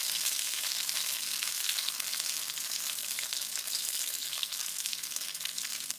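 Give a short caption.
Hot oil sizzling steadily in a skillet as folded bean-and-cheese tortillas shallow-fry.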